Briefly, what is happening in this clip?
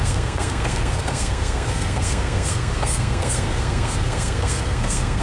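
Stylus pen scratching on a Wacom graphics tablet in short, light strokes one after another, over a steady low hum.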